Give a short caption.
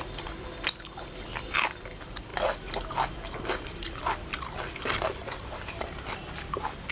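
Two people chewing and biting mouthfuls of fried fish, rice and leaf pakora eaten by hand, with many irregular wet smacks and small crunchy clicks.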